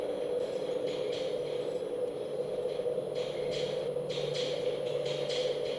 Interior Windmill, Zoom H6 with piezo…